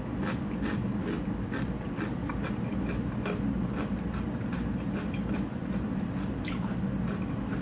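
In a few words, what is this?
chewing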